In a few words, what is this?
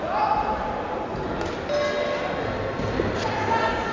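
voices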